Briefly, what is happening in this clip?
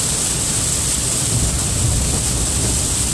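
Car running along a wet road, heard inside the cabin: a steady engine and tyre rumble with the hiss of tyres on wet pavement.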